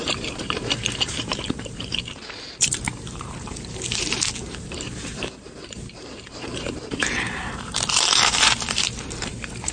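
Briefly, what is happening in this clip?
Close-up sounds of biting into and chewing a giant pizza cone of bread crust filled with cheese and pepperoni: the crust crunching and crackling, with wet chewing between.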